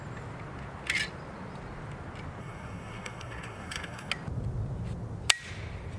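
Metal clicks and clinks as an Agawa folding bow saw is unfolded and its frame set into shape, with a short rattle about half a second in and one sharp snap near the end as the frame locks.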